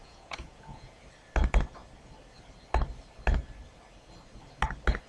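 Stylus tapping and knocking on a tablet PC screen while handwriting an equation: about seven sharp, irregular taps, some in quick pairs.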